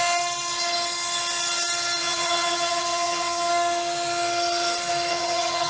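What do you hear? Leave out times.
CNC router's electric spindle running at about 21,000 RPM, a steady high whine with a hiss of cutting as the bit routes through a sheet of wood.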